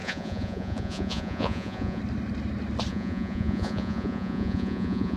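Motorboat engine running steadily under way on the river, with a few sharp clicks and knocks on top, the loudest about one and a half seconds in.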